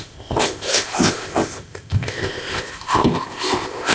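Soft rustling and a few light taps and clicks of paper and plastic packaging being handled, from the contents of a trading card box.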